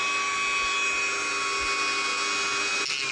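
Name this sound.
rotary tool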